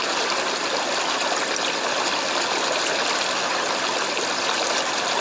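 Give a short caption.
Shallow floodwater flowing steadily, a faint even rush of running water with small trickling ticks.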